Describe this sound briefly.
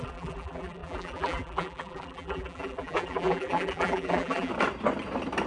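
Street traffic.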